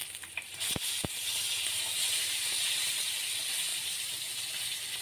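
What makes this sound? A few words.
frying fish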